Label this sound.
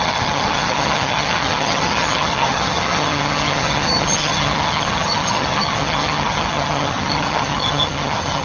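diesel engine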